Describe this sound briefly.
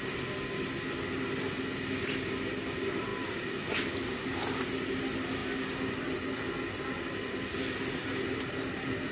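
Steady low mechanical hum, like a motor or engine running, with a few faint clicks.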